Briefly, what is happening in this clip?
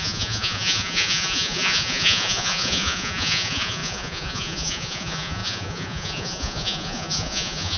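Shower spray running, water splashing irregularly onto a person and the tiled floor.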